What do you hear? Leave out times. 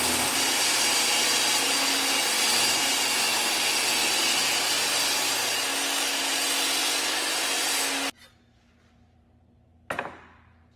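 Table saw running and ripping a walnut board lengthwise: a steady, loud motor-and-blade cutting noise.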